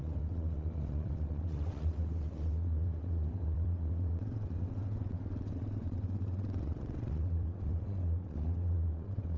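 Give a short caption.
ATV engine running steadily under way on a rough trail, heard from on board.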